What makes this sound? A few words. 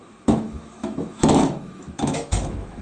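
pot lid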